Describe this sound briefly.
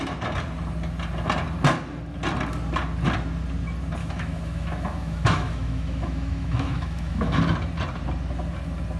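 Kobelco SK140HD excavator's diesel engine running steadily under hydraulic load.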